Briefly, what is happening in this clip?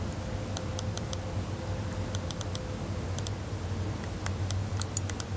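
Scroll wheel of a G-Wolves HSK gaming mouse being rolled, its notches giving faint, sharp ticks in short runs of several at a time with pauses between.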